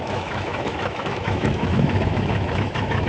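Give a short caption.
Small waves washing onto a sandy beach.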